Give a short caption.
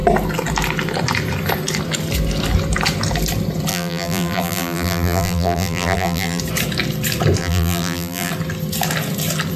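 A golden retriever chewing raw broccoli: a dense, irregular run of crisp crunches and mouth clicks over a steady low hum.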